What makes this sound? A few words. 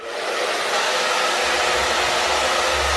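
hair dryer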